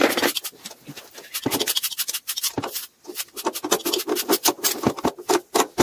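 Short, repeated scratching and scraping with small clicks as hand tools and metal fittings are handled on a boiler's relief-valve piping.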